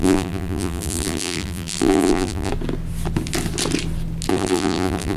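Eight plastic six-sided dice handled by hand on a paperback book cover: about five irregular bursts of dice clicking against each other and scraping across the cover as they are gathered up and rolled.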